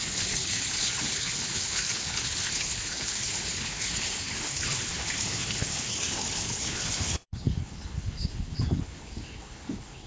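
Small waterfall splashing steadily into a pond, its flow weak. About seven seconds in the water sound cuts off, leaving quieter bird chirps and a few low thumps.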